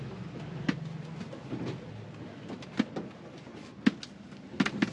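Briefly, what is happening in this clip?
Irregular clicks, knocks and rattles inside a sailboat's cabin under sail, over a low steady rumble.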